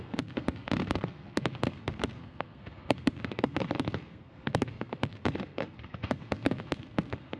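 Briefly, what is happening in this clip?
Large fireworks display: shells bursting in a dense, continuous barrage of sharp cracks and crackles, with deep booms underneath.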